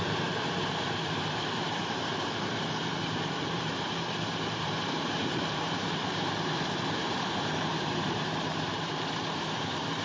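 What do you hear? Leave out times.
Eschlböck Biber 92 truck-mounted wood chipper running steadily while chipping wood, a steady engine-and-drum drone with no big changes in load.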